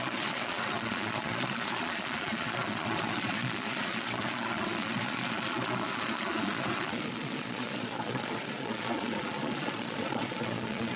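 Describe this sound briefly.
Water churning and splashing in a stainless steel tank, stirred by a Satake variable-speed agitator whose shaft turns at about 330 to 500 rpm.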